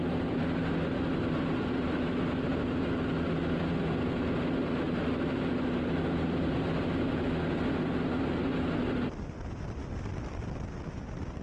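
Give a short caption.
Cessna 152's four-cylinder Lycoming piston engine and propeller in cruise, a loud steady drone.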